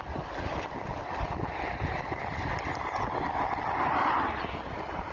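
Wind rushing over the microphone of a handlebar-mounted camera on a fast-moving bicycle, with a car passing in the oncoming lane, its tyre noise swelling to a peak about three and a half seconds in and then fading.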